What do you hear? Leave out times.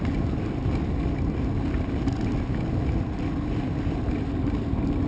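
Steady rumble of a mountain bike being ridden at race pace: tyres rolling over the trail and wind buffeting the microphone, with no letup.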